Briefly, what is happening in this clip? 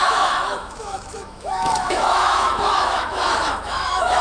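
A large group of students chanting a Māori haka in unison, loud rhythmic shouted calls from many voices.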